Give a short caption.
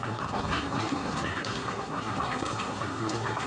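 Steel ladle scooping thick chicken curry from a kadai and pouring it into a steel bowl: wet sloshing and pouring with many small clinks of the ladle on metal, over a steady low hum.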